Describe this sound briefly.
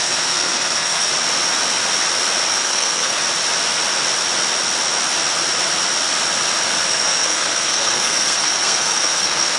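Waterfall about 3 m high pouring into its plunge pool: a steady, unbroken rush of falling water. A steady high-pitched tone runs through it.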